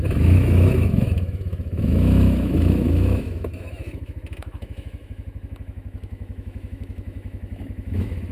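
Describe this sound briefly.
Yamaha Kodiak ATV's single-cylinder four-stroke engine revving in several swelling bursts as it crawls through brush.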